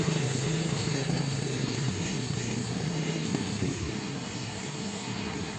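A motor vehicle's engine running steadily, a low hum with traffic noise.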